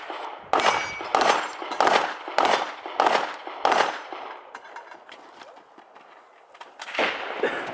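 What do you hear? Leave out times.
Handgun shots fired in quick strings by a competitor shooting an IPSC stage.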